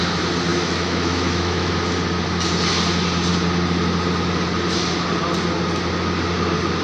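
Steady mechanical drone with a low hum, unchanging throughout, with a few brief faint clicks on top.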